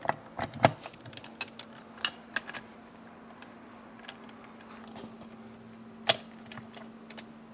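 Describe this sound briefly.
Steel transmission gears and shafts of a Yamaha AT2 125 two-stroke clinking and clicking against each other and against the aluminium crankcase as the gear clusters are meshed and fitted by hand.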